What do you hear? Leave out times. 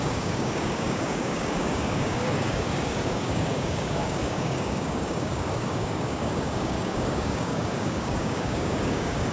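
Steady wash of sea surf with wind rumbling on the microphone, swelling and easing slowly.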